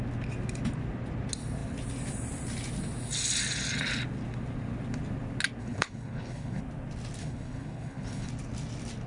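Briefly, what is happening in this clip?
Steady low hum inside a Shinkansen car standing at a station.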